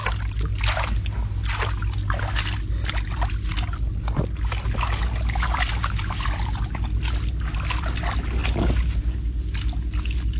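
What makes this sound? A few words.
water splashing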